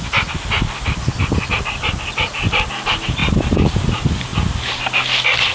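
Labrador retriever panting fast, about four breaths a second, with a soccer ball held in its mouth, over low rumbles that are loudest a little before three and a half seconds in.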